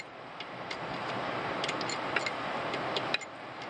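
Socket ratchet wrench clicking in short, irregular runs as a lower-unit bolt on a Suzuki DF90A outboard's gear case is tightened, over a steady hiss.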